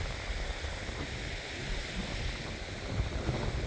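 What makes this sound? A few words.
stream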